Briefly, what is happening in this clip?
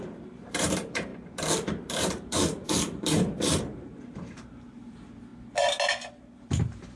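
Hand screwdriver backing a sheet-metal screw out of a Coleman gas furnace's combustion blower housing.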